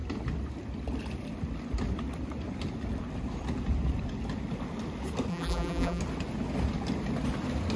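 Water rushing along the trough of a Mack Rides log flume under a floating boat, over a steady low rumble. From about five and a half seconds in, more frequent sharp clicks and splashes come in as the boat reaches the foot of the lift hill.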